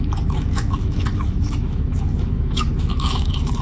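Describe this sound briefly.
Person chewing and crunching on bacon: scattered small crunches over a steady low hum.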